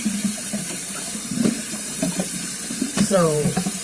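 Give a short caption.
Water running steadily from a bathroom sink tap, an even hiss with a few faint clicks.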